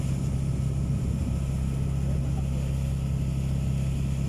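Engine of a wooden motorized outrigger boat (banca) running steadily under way, a constant low drone with an even hiss of wind and water over it.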